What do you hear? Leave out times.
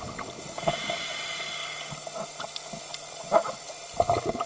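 A scuba diver breathing through a regulator underwater.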